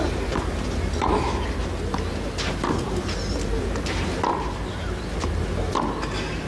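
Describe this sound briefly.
Tennis balls struck with rackets in a baseline rally on a clay court.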